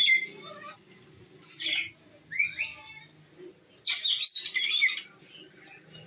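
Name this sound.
lorikeet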